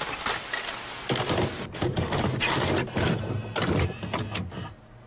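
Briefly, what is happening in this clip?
Video cassette recorder mechanism going from stop to play. A hiss with scattered clicks comes first.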